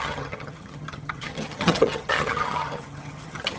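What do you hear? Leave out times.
Scattered sharp knocks and scraping of hand masonry work: a trowel, a mortar bucket and lightweight concrete blocks being set and tapped into place.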